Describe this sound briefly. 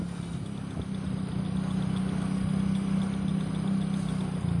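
Motor scooter engine running steadily at low riding speed, with road and wind noise.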